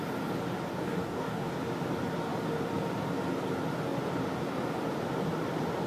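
Steady hum of a São Paulo Metro train standing at the platform with its doors open, its on-board equipment running, with a few faint constant whining tones over the noise.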